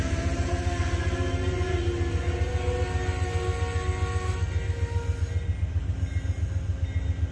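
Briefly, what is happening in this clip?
Amtrak GE Genesis P42DC diesel locomotive pulling the Pennsylvanian passenger train in and close past, its engine rumble growing louder as it nears.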